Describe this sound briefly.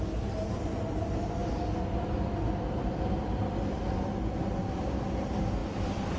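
High-speed electric train running at speed, heard from inside a carriage: a steady rumble and rushing noise with a faint whine that slowly rises in pitch.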